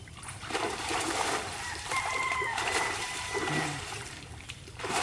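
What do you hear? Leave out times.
Water splashing and sloshing in bursts as fish thrash inside a cast net being gathered in shallow river water.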